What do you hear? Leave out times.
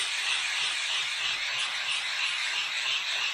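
An oil sharpening stone being scraped back and forth on an extra-coarse 120-grit DMT diamond plate wetted with Windex: a steady gritty grinding that swells with each stroke. The stone is being lapped flat to take out a dish worn into its centre.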